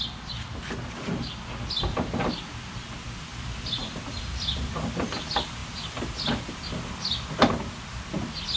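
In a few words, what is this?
tractor hood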